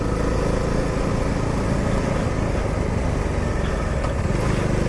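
Motorcycle engine running steadily while riding along at road speed, heard from the rider's seat over a dense, even rumble.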